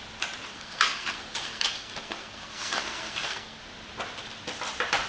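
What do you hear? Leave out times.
A plastic case of acrylic paint tubes being opened and the tubes handled: a string of short clicks, rustles and sliding knocks, some close together in pairs, over a faint steady hum.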